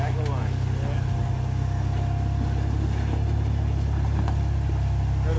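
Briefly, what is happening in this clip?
Lifted pickup truck's engine running at low revs as it crawls over boulders, with the throttle rising and falling.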